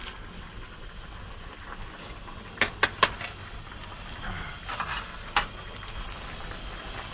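Outdoor background with a steady low rumble, broken by a few sharp clinks: three in quick succession a little over two and a half seconds in, and a few more about four and a half to five and a half seconds in.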